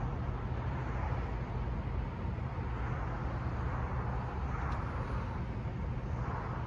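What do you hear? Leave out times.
Mack MP7 diesel engine of a 2010 Mack GU713 roll-off truck idling steadily, a constant low hum.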